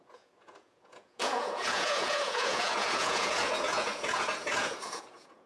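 El Camino's starter cranking the engine for about four seconds, starting suddenly and tapering off without the engine catching. It is a no-start, though the engine is getting fuel and spark.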